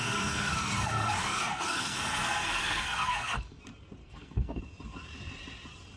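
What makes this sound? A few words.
power tool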